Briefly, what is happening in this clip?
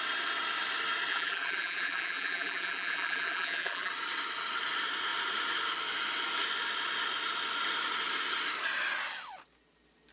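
Hose-fed propane soldering torch burning with a steady hiss as it heats a copper pipe fitting for soldering.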